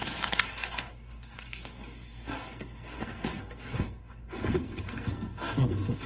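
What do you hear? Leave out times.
Cardboard boxes being opened by hand: flaps and cardboard knocking and scraping, with crinkling and tearing of packing paper as it is pulled out of a shoe box.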